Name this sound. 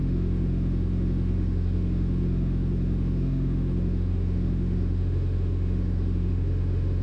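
car exhaust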